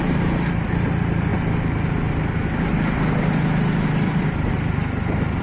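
A vehicle engine running steadily at a constant pace, heard on board while riding, with road and wind noise over it.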